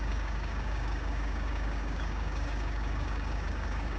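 Steady low rumble under an even hiss of outdoor background noise.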